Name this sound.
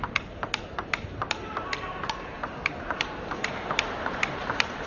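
table tennis ball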